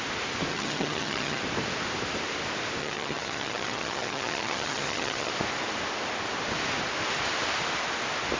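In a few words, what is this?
ocean waves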